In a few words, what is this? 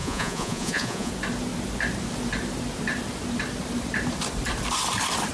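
paper handling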